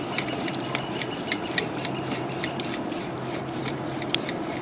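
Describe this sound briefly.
Sewer inspection camera's push cable being reeled back out of the pipe.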